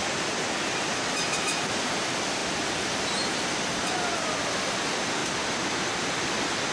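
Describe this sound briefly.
Whitewater river rushing through the gorge below: a loud, steady, unbroken rush.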